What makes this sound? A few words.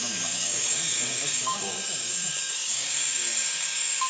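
rotary tool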